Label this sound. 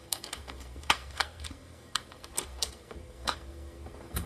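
screwdriver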